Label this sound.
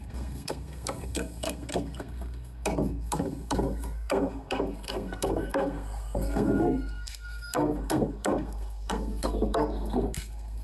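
knocking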